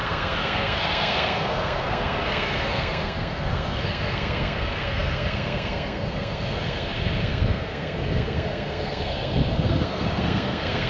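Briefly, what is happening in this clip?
Jet engines of a Singapore Airlines Airbus A350-900, Rolls-Royce Trent XWBs, running at taxi power as the airliner rolls past.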